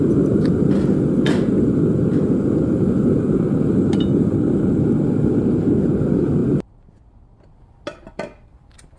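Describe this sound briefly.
Propane melting furnace burner running with a steady low rush, with a few sharp clinks of steel tongs against graphite ingot molds.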